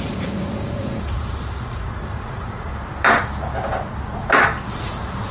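Ceramic mug and small items set down on a wooden desk: two sharp knocks about a second apart, the second louder.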